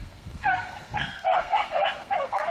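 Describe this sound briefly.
A pack of beagles baying while running a rabbit by scent: several hounds give tongue at once in a continuous, overlapping chorus.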